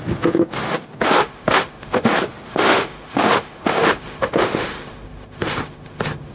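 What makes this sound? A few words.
snow shovel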